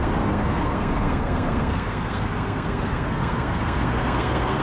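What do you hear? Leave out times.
City street ambience: steady traffic noise with passing cars and indistinct voices of people nearby.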